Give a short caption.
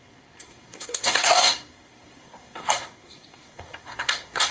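Toy castle drawbridge of an Exin Castillos Serie Azul 3 being lowered, its small chains rattling and clinking.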